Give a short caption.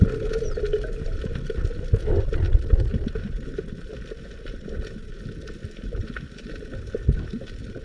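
Muffled sea water sloshing and gurgling, as heard in and under the water while spearfishing.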